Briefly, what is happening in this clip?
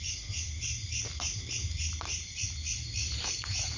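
Crickets chirping in a steady, evenly pulsing rhythm, with a few scattered sharp clicks.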